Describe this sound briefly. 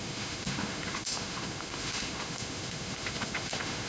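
Ferrets splashing and dunking their heads in a plastic bowl of water: irregular bursts of sloshing water, with many sharp clicks scattered between them.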